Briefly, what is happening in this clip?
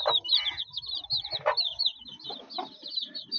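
A brood of young domestic chicks peeping without pause in rapid, high cheeps, with the mother hen clucking low at intervals.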